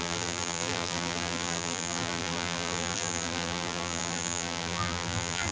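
Outdoor forest ambience: an insect repeats short, high, buzzy chirps about once a second over a steady background hiss, with a few faint clicks.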